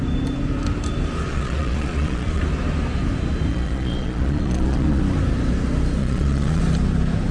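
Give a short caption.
Street noise dominated by a steady low rumble of motor vehicles.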